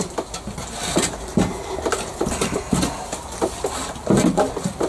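Lashed wooden tripod poles knocking and scraping as the legs are spread apart and set down, a scatter of light knocks with the loudest about four seconds in.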